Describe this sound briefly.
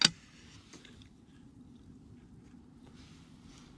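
Butane torch lighter lit with a click and hissing steadily as it toasts and lights a cigar.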